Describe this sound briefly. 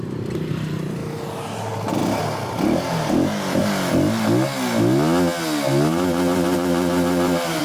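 CFMoto 250NK's single-cylinder engine revved at a standstill: a run of quick throttle blips.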